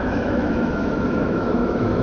Freiberg, terra mineralia, Ausstellungsraum der Asteroiden - Freiberg, tterra mineralia, Ausstellungsraum der Asteroiden